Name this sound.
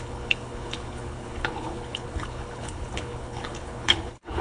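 pouring water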